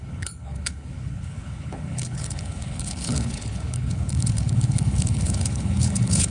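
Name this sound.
Zippo lighter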